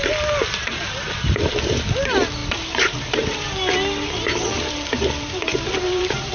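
Sliced shallots sizzling as they fry in oil in a clay pot, with a wooden spatula stirring them and scraping and clicking against the pot. Short pitched calls sound faintly in the background.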